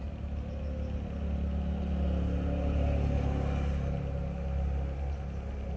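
A motor vehicle's engine running, growing louder to a peak about halfway through and then easing off, as a vehicle passing by does.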